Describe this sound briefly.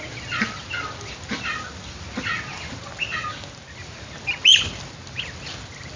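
A flock of domestic ducks calling.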